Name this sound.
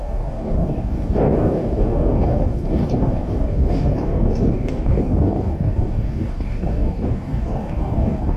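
wind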